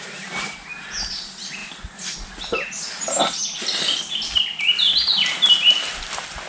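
A songbird singing: a run of quick, high whistled notes that step up and down, busiest in the second half, with a few light clicks.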